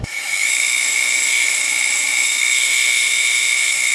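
Acraturn metal lathe switched on a moment in, its chuck then spinning at a steady speed with a high whine.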